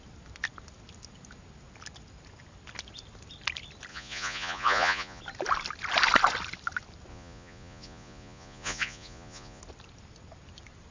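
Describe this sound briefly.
Eels splashing in a shallow muddy pool: several bursts of sloshing water.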